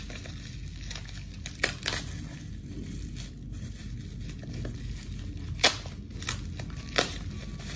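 Plastic packaging crinkling as a small parcel is unwrapped by hand, with sharp crackles every second or two.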